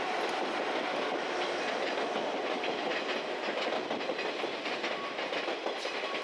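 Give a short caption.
Yellow JR West electric multiple unit, Okayama depot set A10, running past on the rails. Its wheels clatter over the rail joints, and the sound fades steadily as the train moves away.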